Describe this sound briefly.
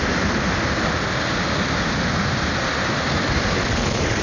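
Storm surf breaking over a rocky shore: a loud, steady rushing of crashing waves and churning foam, with a rumble in the low end that suggests strong wind on the microphone.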